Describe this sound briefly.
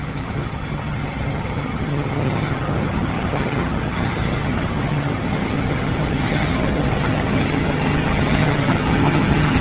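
Ride-on miniature Hymek diesel locomotive running along the track, its running noise growing louder as it approaches.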